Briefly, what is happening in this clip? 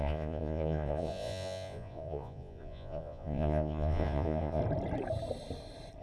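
Scuba diver breathing through a regulator, heard underwater.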